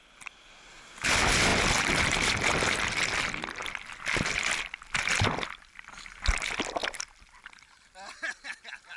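Breaking surf washing over a camera at the waterline. A loud rush of foaming water starts about a second in, then three sharp splashes hit the camera before the wash dies away.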